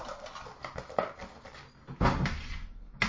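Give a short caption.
Hands handling objects on a counter.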